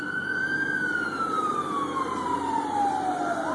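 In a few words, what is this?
siren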